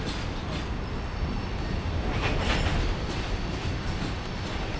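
Coal train of hopper cars rolling past on curved track: a steady rumble of steel wheels on rail, with a louder stretch of higher rail noise about halfway through.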